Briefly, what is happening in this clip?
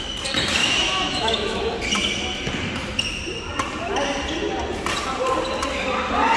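Badminton rally on a wooden indoor court: irregular sharp racket hits on the shuttlecock and short high squeaks of shoes on the floor, over voices chattering in a reverberant hall.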